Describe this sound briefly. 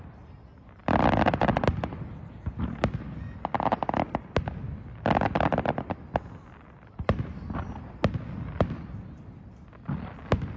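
Aerial fireworks display: shells bursting with sharp bangs and loud stretches of crackling.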